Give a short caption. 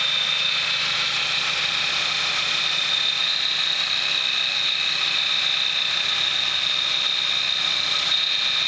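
1998 Ford Escort ZX2's 2.0-litre four-cylinder engine idling, with a steady high-pitched whine over a low hum. The noise is unexplained: a new serpentine belt has not cured it, and the cooling fan's motor, a pulley or belt tension have been suggested as the cause.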